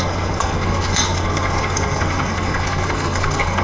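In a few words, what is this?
stirring utensil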